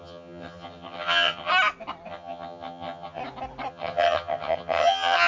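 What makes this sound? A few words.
deer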